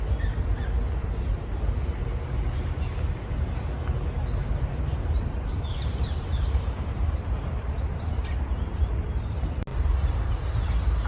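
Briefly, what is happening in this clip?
Birds chirping and calling.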